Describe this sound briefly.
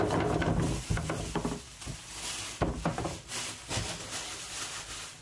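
Groceries being packed into a fridge by hand: bags of potatoes and sweet potatoes rustle and knock as they are stacked.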